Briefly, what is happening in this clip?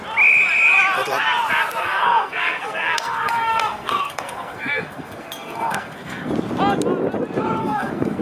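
Shouting and calling from players and spectators across an Australian rules football ground.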